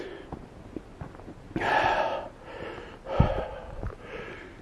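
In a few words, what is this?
breathing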